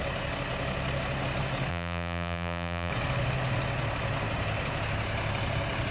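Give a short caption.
Cummins L10 six-cylinder diesel engine of a dump truck idling steadily, its low note shifting slightly a couple of times.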